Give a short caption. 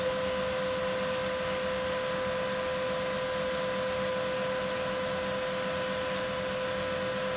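Steady machine hum with a constant whine, unchanging throughout.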